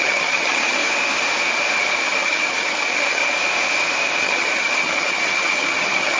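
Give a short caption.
A 6-litre PET bottle filling line running: steady mechanical noise from its conveyors and machines, with a constant high-pitched whine over it.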